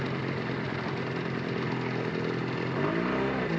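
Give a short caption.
Mercury 25 hp outboard motor running steadily at speed, pushing a 14 ft skiff, over the rush of water from the wake.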